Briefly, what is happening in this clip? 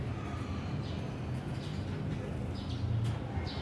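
Sparrow chirping: a handful of short, separate chirps over a steady low rumble of background noise.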